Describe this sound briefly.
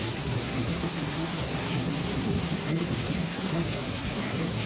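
Thunderstorm rain falling steadily.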